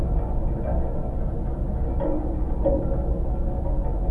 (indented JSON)
{
  "title": "Vasaknos, Lithuania, fish feeder",
  "date": "2020-11-07 14:30:00",
  "description": "windy day. geophone on monstrous metallic fish feeder",
  "latitude": "55.69",
  "longitude": "25.81",
  "altitude": "102",
  "timezone": "Europe/Vilnius"
}